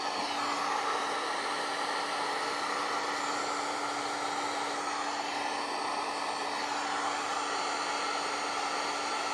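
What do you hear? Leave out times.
Electric heat gun blowing steadily, with a constant motor hum, as it shrinks heat-shrink tubing over soldered wire splices.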